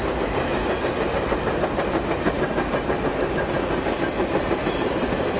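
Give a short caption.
A Norfolk Southern freight train's cars rolling past: a steady rumble with the rapid clickety-clack of wheels over the rails.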